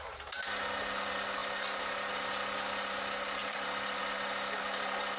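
Eumig R2000 film projector switched on with a click and running: a steady motor and cooling-fan hum, with a couple more switch clicks near the end.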